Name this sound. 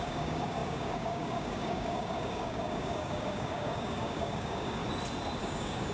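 traffic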